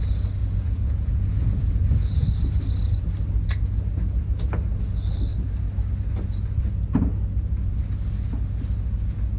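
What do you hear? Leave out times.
Charter fishing boat's engine running with a steady low drone, with a few scattered clicks and knocks over it.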